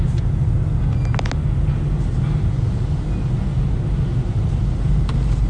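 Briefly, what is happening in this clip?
Steady low rumble of a Peco car wash tunnel's equipment, heard from inside the car's cabin.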